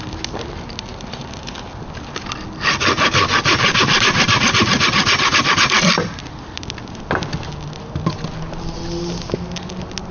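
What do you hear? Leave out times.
Hand saw cutting firewood in four bouts of quick back-and-forth strokes.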